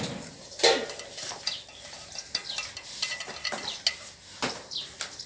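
Wooden chopsticks scraping and knocking against a stainless steel frying pan while stirring food in a little hot oil, with a light sizzle. The loudest knock comes about half a second in.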